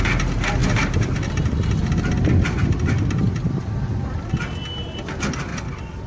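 Running noise of a moving vehicle: a low engine and road rumble with frequent rattles and knocks, easing off somewhat in the second half, and a short high tone about four and a half seconds in.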